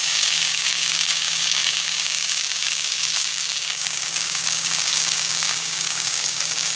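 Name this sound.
frying food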